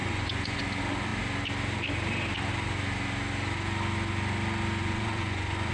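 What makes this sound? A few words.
motor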